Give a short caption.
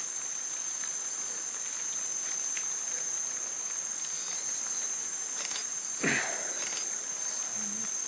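Steady high-pitched drone of insects.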